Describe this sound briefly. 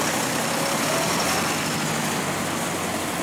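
A John Deere 5085E tractor's turbocharged four-cylinder diesel running as the tractor drives along. The engine note rises and falls several times as it changes speed.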